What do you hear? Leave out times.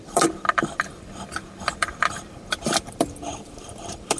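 Handling noise of small parts being fitted together: a 3D-printed plastic case, tactile switches and a metal key ring give irregular light clicks, taps and rattles.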